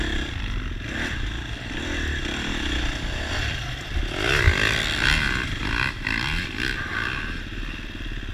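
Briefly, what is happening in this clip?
Dirt bike engine running hard around a motocross track, its revs rising and falling with the throttle, heard from a camera mounted on the bike or rider.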